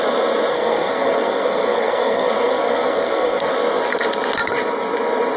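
Steady hiss of DC TIG welding on thin stainless sheet at 48 amps, from a Jasic TIG 200P welder, with a short cluster of clicks and knocks about three and a half seconds in, after the arc has gone out.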